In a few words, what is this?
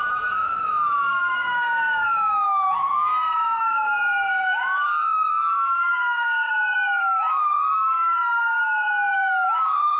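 siren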